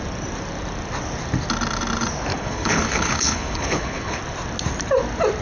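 Cat moving on a bed quilt, with a few soft rustles and a sharp tap about three seconds in, then two short falling mews near the end.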